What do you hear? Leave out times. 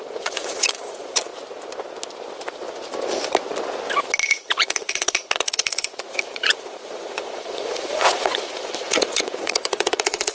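Old wooden boards knocking and clattering as they are handled and dropped.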